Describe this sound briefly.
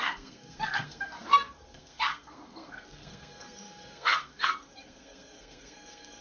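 A small dog barking over and over, often in quick pairs, at a cordless stick vacuum cleaner.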